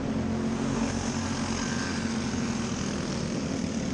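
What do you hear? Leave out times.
Engines of several small open-wheel dirt-track race cars running on the track, a steady drone.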